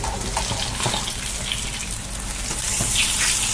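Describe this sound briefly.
Breaded Baltic herring sizzling steadily in hot oil in a frying pan.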